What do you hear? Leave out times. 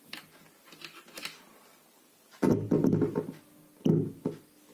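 Handling clicks and light knocks on an Intex woofer.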